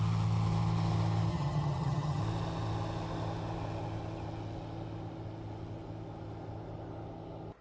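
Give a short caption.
Zenith kit aircraft's engine and propeller on a low pass.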